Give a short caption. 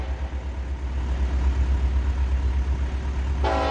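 Train horn blowing long, steady chord blasts.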